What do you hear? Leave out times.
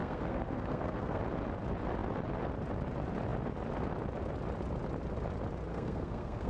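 Zenith CH200 light aircraft's piston engine and propeller running at low power while taxiing, a steady low drone.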